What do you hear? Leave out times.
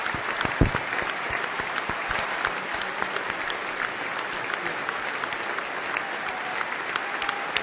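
Long ovation from a packed parliamentary chamber: dense, steady applause from hundreds of people clapping at once, with a few voices audible through it.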